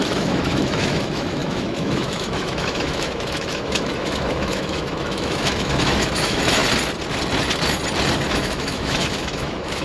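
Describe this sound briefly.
A four-wheel drive on the move.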